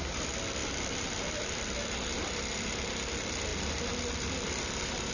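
Industrial single-needle lockstitch sewing machine running steadily as it sews piping onto a facing through a folder attachment, with a high motor whine that starts just after the start and stops shortly before the end as the machine halts.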